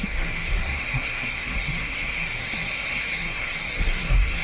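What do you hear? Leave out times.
Jet ski engine running steadily.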